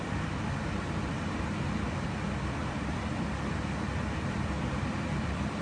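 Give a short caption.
Steady in-flight aircraft noise at cruise altitude: a constant low-pitched drone of engines and airflow that does not change in level or pitch.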